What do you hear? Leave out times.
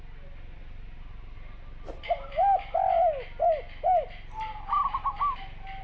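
Spotted dove and collared dove cooing in repeated phrases of four or five notes, a lower-pitched and a higher-pitched call answering each other, over a steady low hum.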